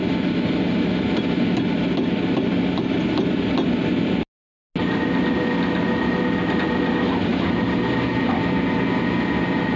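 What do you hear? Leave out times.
Ship's engine running with a steady, loud drone.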